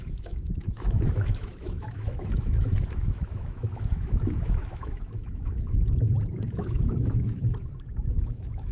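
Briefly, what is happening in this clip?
Water rushing and splashing along the hull of a Kamanu one-person outrigger canoe as it is paddled.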